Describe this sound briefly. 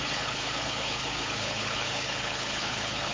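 Container delivery truck's engine running steadily at idle during loading of the storage container.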